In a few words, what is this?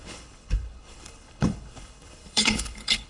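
log-handling gear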